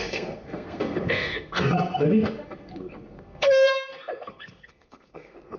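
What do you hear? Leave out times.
Hushed voices and giggling.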